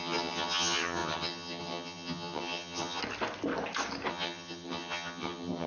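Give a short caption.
Eating sounds.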